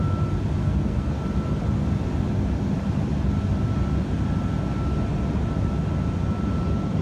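NSW TrainLink V-set double-deck electric train standing at the platform with its onboard equipment running. It gives a steady hum and rumble with a thin high whine over it.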